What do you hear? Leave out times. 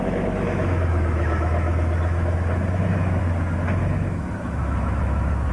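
Tracked armoured recovery vehicle driving: its heavy engine runs steadily.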